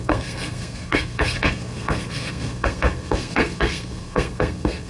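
Chalk writing on a blackboard: an irregular run of sharp taps and short scratches as each stroke hits the board.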